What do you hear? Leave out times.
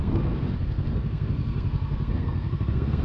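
Kawasaki Versys 650's parallel-twin engine running steadily at low revs, with clatter and knocks as the bike jolts over a rough dirt trail.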